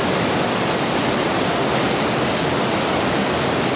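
Steady rushing of the Kurdzhips mountain river running through the gorge, an even unbroken wash of water noise.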